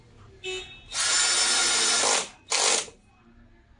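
Ryobi cordless drill running into a wooden wall board: a quick blip, a steady run of about a second and a half, then one short final burst.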